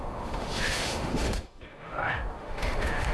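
A golf iron (an 8 iron) striking the ball off the fairway turf: one sharp click about one and a half seconds in, over a steady rumble of wind on the microphone.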